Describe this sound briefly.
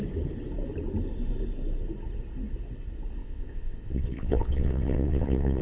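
Scuba breathing heard underwater.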